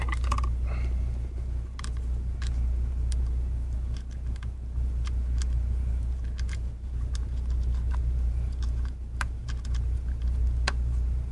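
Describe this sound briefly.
Small clicks, taps and scrapes of gloved fingers handling an opened iPad as its flex cable connectors are lined up and pressed onto the logic board.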